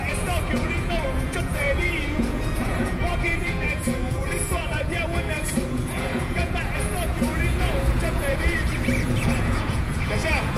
Taipei - Anti-Nuclear Power
anti–nuclear power, in front of the Plaza, Broadcast sound and traffic noise, Sony PCM D50 + Soundman OKM II